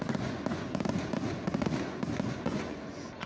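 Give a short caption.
Aerial fireworks display.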